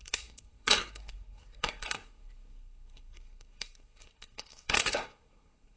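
Small scissors snipping at a bottle-brush tree, with a series of sharp snips and clicks and a longer scraping rustle about five seconds in.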